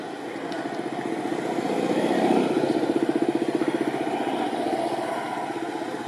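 A motor vehicle's engine running nearby, with a rapid pulsing hum that gets louder about one and a half seconds in and then slowly fades, like a vehicle going past.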